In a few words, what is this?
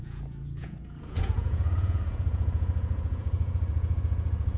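scooter engine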